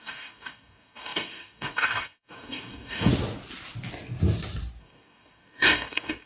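Plate and tableware handling: soft knocks and rustling as fried breaded sardines are moved onto a paper-lined plate, then a sharp clink about five and a half seconds in, followed by a few lighter clicks, as a small glass bowl of sauce is set down beside them.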